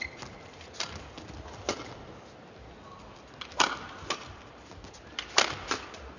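Badminton rally: rackets striking the shuttlecock in a string of sharp, irregularly spaced cracks, roughly one a second, over the low hush of an indoor arena.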